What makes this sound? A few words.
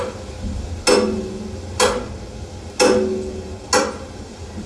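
clock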